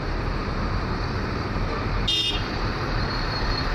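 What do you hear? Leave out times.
Idling coaches and passing cars in a crowded parking area, a steady engine and traffic rumble.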